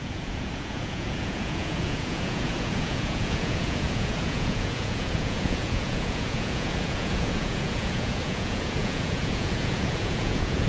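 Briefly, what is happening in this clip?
Water pouring over the curved overflow spillway of the Rama hydroelectric dam, a steady loud rush of falling water.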